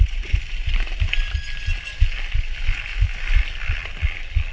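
Bicycle riding over packed snow and slush: steady tyre noise with low thumps two or three times a second as the bike jolts over the rough surface.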